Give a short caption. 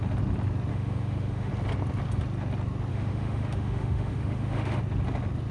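Motorcycle engine running steadily at riding speed on a bumpy dirt track, with scattered knocks and rattles from the bumps.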